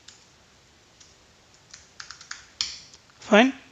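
Computer keyboard keystrokes: a few single clicks, then a quick run of several taps about two seconds in, as a class name is typed and entered in the code editor.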